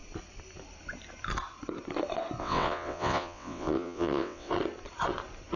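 A person biting into pieces of ice and crunching them between the teeth, close-miked: a sharp crack about one and a half seconds in, then steady crunching chews about three a second.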